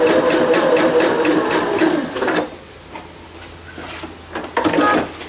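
Electric sewing machine stitching a curved seam at a steady, even rhythm. It stops about two seconds in, followed by a few soft clicks and rustles as the fabric is handled.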